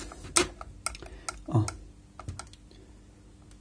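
Irregular sharp clicks and taps of small metal levers and parts as the washer mechanism of a 1978 Cadillac Eldorado's windshield wiper motor is worked by hand, the pawl being pushed toward the toothed wheel; the clicks come in the first two and a half seconds, then it goes nearly quiet.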